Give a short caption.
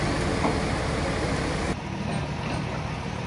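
Band sawmill working.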